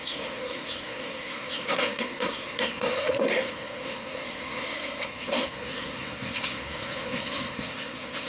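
A quick run of clicks and knocks lasting about two seconds, the loudest near the end of the run, as the wooden box is handled and set against the workbench. Faint, short, high chirps recur throughout.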